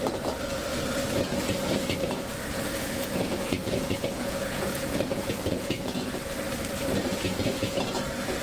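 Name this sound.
wok frying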